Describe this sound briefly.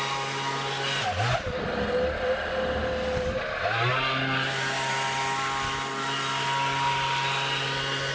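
John Deere 648R zero-turn mower's engine running steadily under load with its deck blades spinning.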